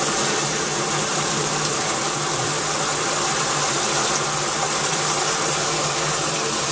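Old Maytag top-load washer filling: a steady rush of water pouring into the tub, with a low steady hum underneath.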